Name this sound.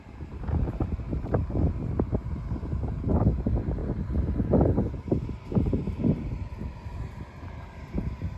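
wind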